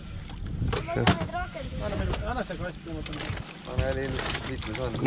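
Steady low rumble of a small boat underway at trolling speed on open water, with men's voices talking over it in short stretches.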